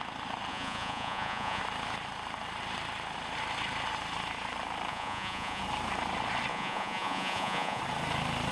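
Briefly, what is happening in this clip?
Eurocopter EC135 P2 helicopter hovering low.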